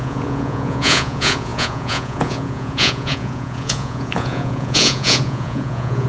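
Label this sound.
breathing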